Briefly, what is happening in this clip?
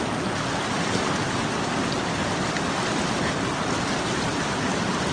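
Mountain river rushing over rocks, a steady even rush of water.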